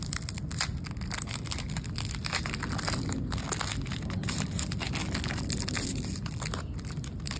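Plastic wrapper of a Topps baseball card pack crinkling and tearing as the pack is opened, a rapid irregular crackle throughout.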